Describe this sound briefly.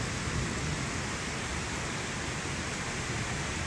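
Steady rain falling, an even continuous hiss of rain on the balcony and the pavement below.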